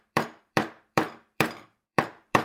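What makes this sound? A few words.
chisel and mallet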